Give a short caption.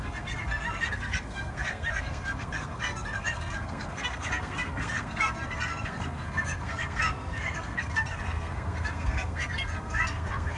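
A large flock of geese honking continuously, many calls overlapping.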